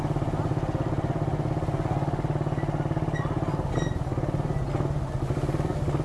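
Motorcycle engine running at low, steady revs while rolling slowly, its exhaust pulsing evenly and fast.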